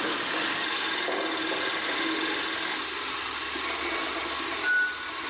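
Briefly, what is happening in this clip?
Hand-cranked winch of a Genie Superlift material lift clicking steadily as it raises a wooden beam.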